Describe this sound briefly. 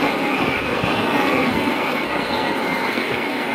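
Electric motor of a Traxxas RC truck whining steadily as it drives, the pitch wavering up and down a little, over a hiss of tyre and ground noise.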